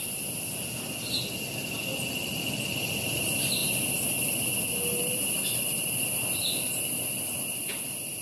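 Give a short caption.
Insects buzzing steadily in a continuous high-pitched drone.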